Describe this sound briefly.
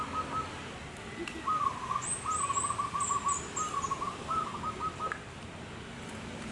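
Zebra dove (perkutut) cooing in repeated phrases of quick, rippling notes, with high thin chirps now and then above it and a steady low background hum.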